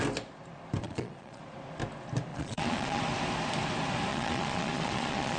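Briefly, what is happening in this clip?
Kitchen scissors snipping boiled glass noodles in a stainless-steel colander: a handful of sharp snips and clicks.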